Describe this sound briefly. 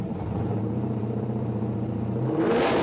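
C4 Corvette's LT4 small-block V8 through a straight-through exhaust with only the stock resonator.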